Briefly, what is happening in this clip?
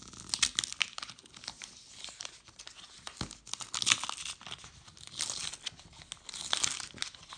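Foil trading-card booster pack wrapper being torn open and crinkled by hand.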